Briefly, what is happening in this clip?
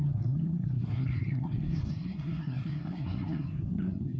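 Wind buffeting a phone's microphone: a steady low rumble that rises and falls.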